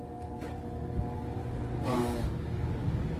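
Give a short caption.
Gas furnace burner running with a steady low rumble after a successful ignition.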